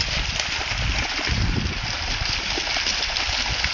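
Sea water washing and splashing at the shoreline, a steady rush with an uneven low rumble.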